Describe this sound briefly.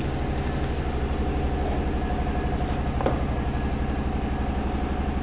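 A steady low hum.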